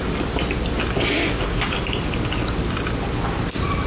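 A person chewing and biting into a chicken wing: faint eating sounds with small mouth clicks, and a sharp click near the end.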